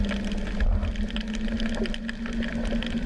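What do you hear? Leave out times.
Underwater sound picked up by a camera below the surface on a coral reef: a steady wash of water noise with scattered crackling clicks.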